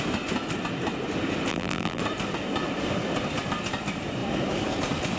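Passenger coaches of a loco-hauled train rolling past at speed: a steady rumble and rush of wheels on rail, with many sharp wheel clicks over the track.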